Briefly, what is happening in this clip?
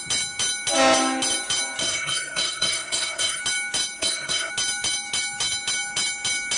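Level crossing warning bell ringing continuously with rapid, even strikes as a V/Line N class diesel locomotive approaches.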